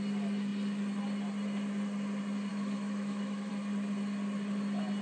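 Steady, loud roar in a steam locomotive cab, with the fire burning in the firebox, over a constant low hum.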